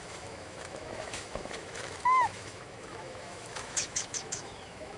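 Two short calls that rise and fall in pitch, one at the start and a louder one a little past two seconds in, then a quick run of four or five high chirps around four seconds in, over faint outdoor background.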